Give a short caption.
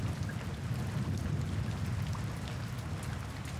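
Steady rain falling on a wet paved surface.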